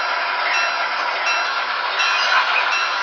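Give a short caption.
Onboard sound system of an MTH HO-scale Great Northern diesel locomotive model playing a steady locomotive running sound as the model rolls along.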